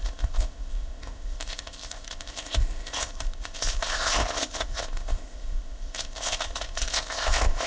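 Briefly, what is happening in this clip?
2016 Topps Gold Label baseball cards being sorted by hand and dealt onto stacks, with foil pack wrappers crinkling and tearing open.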